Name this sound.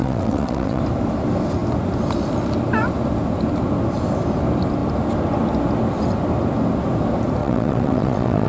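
cat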